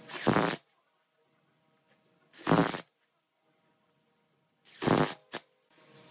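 Cordless driver running in three short bursts about two seconds apart, driving wood screws through a metal lathe faceplate into a wooden blank; the last burst ends with a brief blip.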